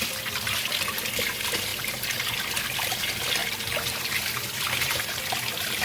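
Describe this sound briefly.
Kitchen tap running into a stainless-steel sink, its stream splashing over a hand rinsing a bunch of curry leaves.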